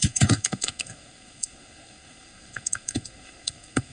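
Computer keyboard keystrokes: a quick run of key clicks in the first half second, then a few faint clicks near the end.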